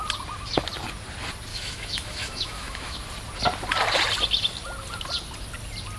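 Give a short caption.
Wild birds chirping and calling: many short high chirps and repeated hooked calls.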